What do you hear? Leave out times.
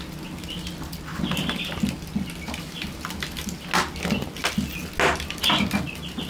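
Crockery and a metal spoon knocking and clinking on a wooden kitchen table.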